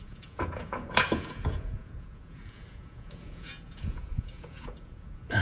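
Scattered metal clanks and knocks from a rusty truck driveshaft being worked free of the underbody and lowered by hand. The loudest clank comes a little under one and a half seconds in, with another cluster of knocks near the end.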